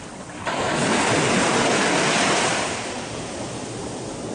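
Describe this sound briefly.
Small waves breaking and washing up on a sandy beach.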